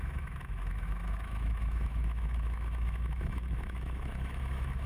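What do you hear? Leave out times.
Go-kart engine running at speed on track, heard onboard.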